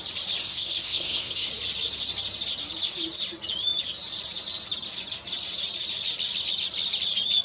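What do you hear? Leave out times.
Baya weaver birds singing: a dense, rapid, high-pitched chatter in long stretches that fade and come back several times, with a few short whistled notes.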